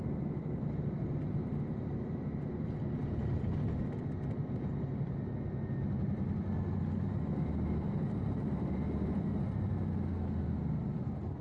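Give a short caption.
Detroit Diesel Series 60 diesel engine of a 2002 MCI D4500 coach heard from on board while the bus drives, a steady running drone whose pitch rises and falls several times, as under acceleration and gear changes.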